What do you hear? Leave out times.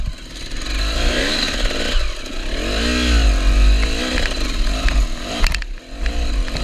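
KTM enduro motorcycle engine revving up and down over and over as it climbs a steep dirt trail, with sharp knocks and clatter from the bike.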